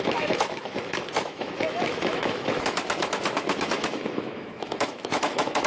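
Automatic gunfire from soldiers' rifles: a few single shots, then a rapid burst about three seconds in lasting about a second, and another rapid burst from about five seconds in.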